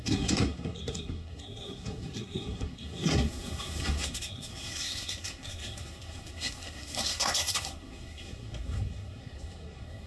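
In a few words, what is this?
refrigerator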